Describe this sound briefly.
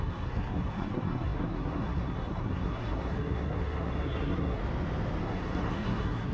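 Steady road and traffic noise from driving along a busy two-lane highway, broken by short vehicle horn toots.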